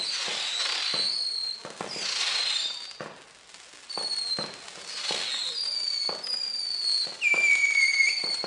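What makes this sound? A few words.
fireworks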